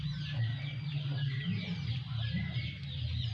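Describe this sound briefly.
Chickens clucking in the background.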